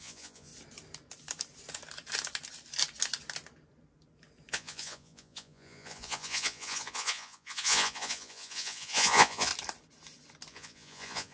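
Foil wrapper of a Panini Prizm football trading-card pack crinkling as it is handled and then torn open, in repeated crackly bursts with a short pause about three and a half seconds in; the loudest tearing comes about nine and a half seconds in.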